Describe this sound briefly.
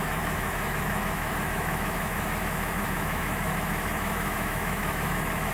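Diesel railcar engines idling steadily.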